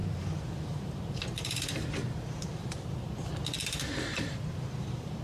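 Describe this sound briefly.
Socket ratchet clicking in three quick runs as it is swung back and forth on a leveling screw under a heavy lathe's base, lowering the machine's high back side onto its leveling pad.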